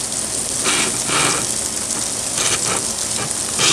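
Paper-pulp egg crate and cardboard box rustling and scraping as they are handled, over a steady hiss. There are a few soft scratchy bursts, and a louder one near the end.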